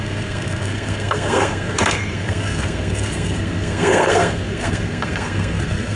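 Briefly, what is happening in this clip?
Seeds being pinched from a small metal bowl and sprinkled by hand over dough buns: a few soft clicks and light rustles.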